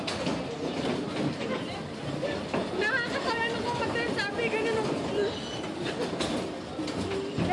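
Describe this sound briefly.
Bumper cars running around a rink, a steady rumbling clatter of the cars' motors and rubber bumpers on the floor.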